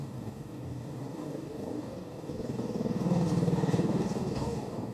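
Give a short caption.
A passing vehicle's engine.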